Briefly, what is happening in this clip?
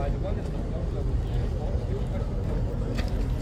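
Indistinct voices of people talking in the background over a steady low rumble.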